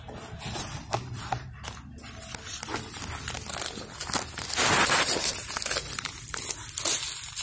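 Hands working potting soil into a cut plastic jug: scattered soft rustling and crackling of soil and plastic, with one louder crinkling rustle about halfway through.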